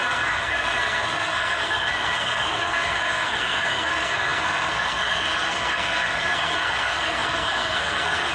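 Model train running on the layout: a steady rolling noise with a faint whine, with no pauses or single knocks.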